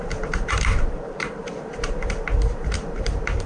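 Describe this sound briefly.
Small irregular clicks and ticks of a screwdriver and screws on a Penn Squall 60LD fishing reel as two screws are driven into its side plate.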